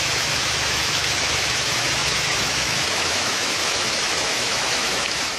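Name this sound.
stream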